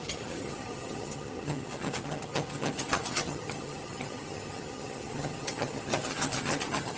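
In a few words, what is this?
blowtorch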